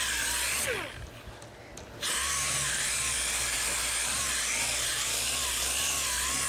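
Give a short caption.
8-inch orbital sander running under load, sanding down fibreglass body filler on sheet steel, its whine wavering as the pressure changes.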